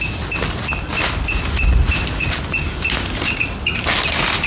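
A short, high chirp repeating evenly about three times a second, over soft rustling, with one sharp click a little after two and a half seconds in.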